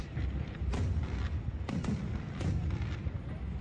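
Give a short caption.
Aerial fireworks shells bursting overhead: a run of sharp bangs, several coming in quick pairs, over a steady low rumble.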